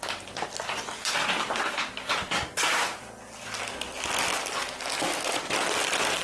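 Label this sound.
packaging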